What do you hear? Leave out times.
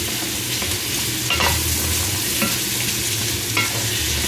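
Wooden spoon stirring lobster tails and baby potatoes sautéing in butter in a stainless steel pot: a steady low sizzle with occasional sharp knocks of the spoon against the pot, about seven of them.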